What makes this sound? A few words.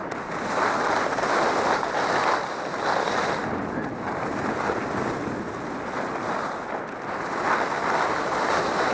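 skis on snow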